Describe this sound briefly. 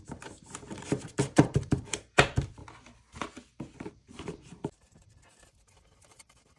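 Paper cash envelopes rustling and knocking as a stack of them is shuffled and pushed into a box.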